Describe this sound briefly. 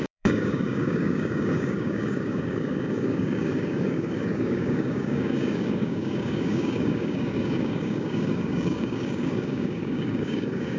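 Gas burner roaring steadily as it fires a refractory-brick kiln, heating the bricks until they glow.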